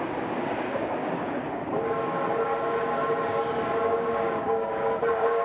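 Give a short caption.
Steam locomotives working hard on parallel tracks, their exhaust growing louder as they approach.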